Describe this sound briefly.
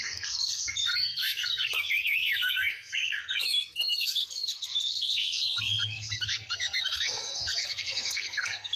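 A chorus of several songbirds singing and calling at once.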